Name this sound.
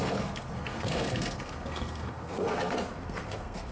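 pry bar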